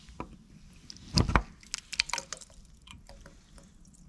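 Leftover coolant water dripping and splattering out of an opened engine thermostat housing, in many short sharp drips, with a louder knock about one and a half seconds in. The cooling system has already been drained, so only a small remainder is running out.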